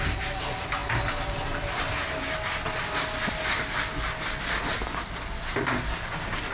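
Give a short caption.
Cloth wiping and rubbing along the shelf inside a kitchen cabinet.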